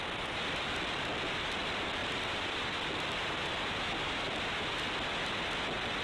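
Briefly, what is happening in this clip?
Taiko drum ensemble playing at full force, so loud that the recording is overloaded and the separate strokes blur into a steady, harsh wash of distorted noise.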